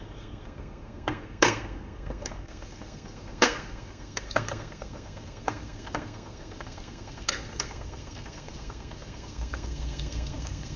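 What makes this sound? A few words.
spoon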